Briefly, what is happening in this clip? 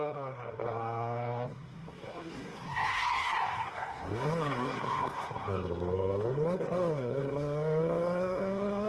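Historic rally cars taking a tight junction one after another, engines revving hard and falling away with each gear change and lift as the cars brake, slide round and accelerate off. Tyres scrabble and skid on the dusty tarmac.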